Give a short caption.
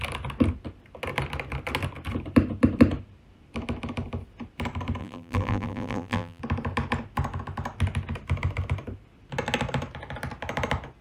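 Typing sound test on a NovelKeys NK87 TKL mechanical keyboard with silk yellow linear switches in a hot-swap PCB, dampening pads between plate and PCB, and PBT dye-sub keycaps.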